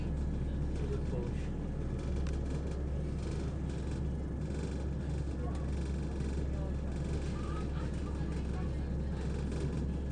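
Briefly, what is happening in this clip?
Running noise inside a Southern class 171 diesel multiple unit on the move: a steady low drone from the underfloor diesel engine under rumbling wheel and track noise.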